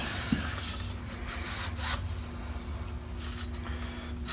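A 30 caliber wire bore brush on a cleaning rod being pulled back through a rifle barrel, giving faint scraping, rubbing strokes several times, with the last stroke near the end the loudest.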